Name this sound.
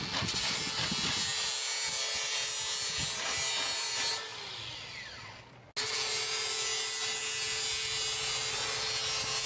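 drill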